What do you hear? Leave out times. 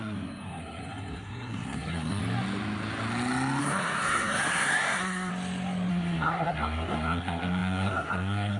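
Off-road 4x4 truck engines revving hard again and again, their pitch rising and falling, with voices in the background.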